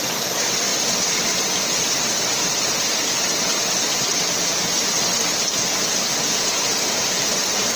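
River water flowing, a steady even rushing with no break.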